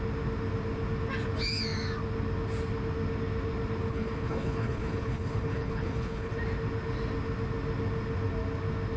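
Steady cabin noise of an Airbus A220 on the ground with its Pratt & Whitney PW1500G geared turbofans at idle, heard inside the cabin over the wing: a constant rumble with a steady hum tone. A brief high warbling sound comes about one and a half seconds in.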